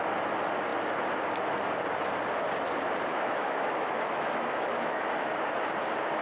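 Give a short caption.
Steady, even rolling noise of a long freight train of covered grain hopper cars passing at a distance, wheels running on the rails.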